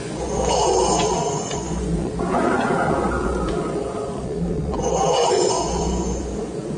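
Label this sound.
breathing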